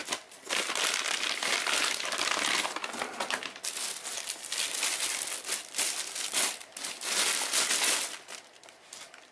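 Plastic packaging bags crinkling and rustling as hands unwrap a lens from them, dying down near the end.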